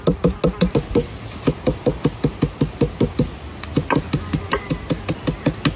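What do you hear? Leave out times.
A wooden rolling pin beats beef slices wrapped in plastic on a wooden stump, flattening the meat.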